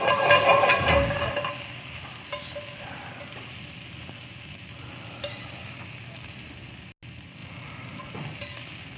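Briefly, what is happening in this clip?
Mycoprotein cubes, peas and carrot ribbons frying in olive oil in a stainless steel sauté pan.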